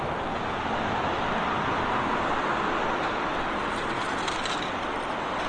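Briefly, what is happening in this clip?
City road traffic: cars and vans passing through a busy intersection, a steady rushing noise that swells and fades as vehicles go by.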